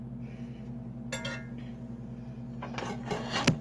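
A metal spoon clinks against an enamelled cast-iron pot about a second in, over a steady low hum. Near the end, rubbing and a few sharp knocks as the phone filming is bumped.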